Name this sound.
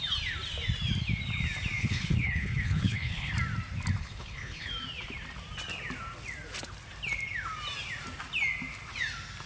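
animal calls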